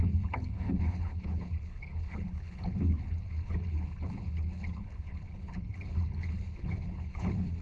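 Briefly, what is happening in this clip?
Water rushing and slapping along the hull of a Challenger trimaran under sail, over a steady low rumble of wind and water on the camera housing. Short louder splashes break through now and then.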